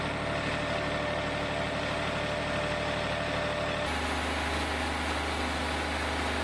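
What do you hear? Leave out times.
Wood-Mizer LT40 Wide portable sawmill running steadily, its diesel engine driving the band blade as it saws through a walnut log.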